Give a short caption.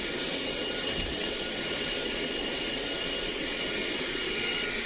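Makita CL003G 40V max cordless cyclone stick vacuum switched on.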